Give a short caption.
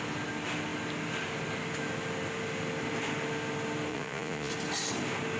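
Side arm charger of a wagon tippler hauling a loaded coal wagon forward along the rails: a steady mechanical drone with a few steady hum tones.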